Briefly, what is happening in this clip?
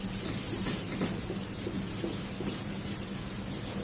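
A cloth duster rubbing over a whiteboard, wiping off marker writing with a faint, steady swish.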